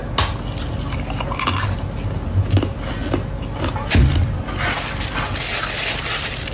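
White frosty ice being bitten, snapped apart and crunched between the teeth: a run of sharp cracks and snaps, the loudest about four seconds in, then a couple of seconds of dense crunchy chewing.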